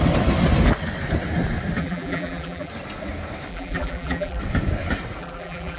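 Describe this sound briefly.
Steam-hauled passenger train passing close by.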